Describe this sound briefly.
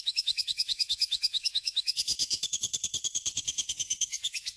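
Lovebird chattering in long runs of rapid, evenly repeated high notes, the fast chatter bird keepers call ngekek. The runs are broken by short pauses.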